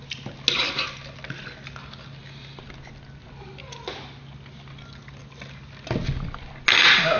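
Eating sounds at a dinner table: quiet chewing and small clicks of cutlery, then a sharp, ringing clink of tableware against the hard tabletop or a plate about six and a half seconds in.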